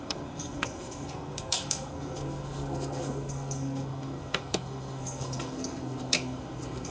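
Plastic rear light cluster and its bulb holder being handled: a few sharp clicks and small high squeaks, over a steady low hum.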